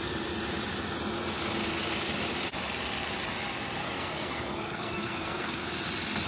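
Cordless drill running steadily, spinning a starter motor's armature and Bendix drive while a tool is held against the armature to clean it. The sound drops out for an instant about two seconds in.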